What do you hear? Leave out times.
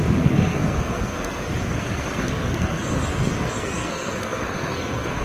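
Forest ambience: a steady high-pitched drone throughout, with short faint chirps scattered through it, over a low rumble like wind on the microphone.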